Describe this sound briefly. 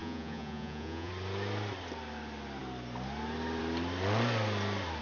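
Suzuki Samurai 4x4's engine revving up and down as the truck crawls up a loose rocky climb.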